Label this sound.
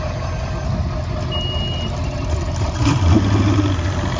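engine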